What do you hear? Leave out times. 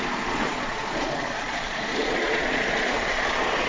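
N gauge model train running along the track.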